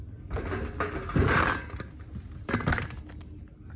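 Clattering and rustling on an aluminium tray as sliced fruit and vegetables are tipped onto it, in two bursts: a longer one peaking about one and a half seconds in, and a shorter one near three seconds.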